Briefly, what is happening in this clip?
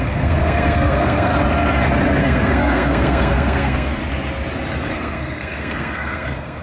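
Two SSR T-class diesel-electric locomotives hauling grain wagons past at speed.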